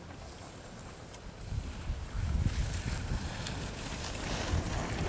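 Wind buffeting the microphone, getting louder about one and a half seconds in, with the scraping hiss of skis carving across groomed snow as the skier comes closer.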